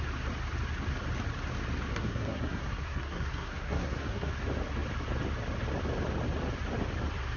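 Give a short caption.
Lavatory service truck's engine running steadily, a low continuous hum.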